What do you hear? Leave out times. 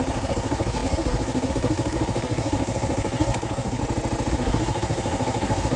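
Kawasaki motorcycle engine idling steadily in neutral.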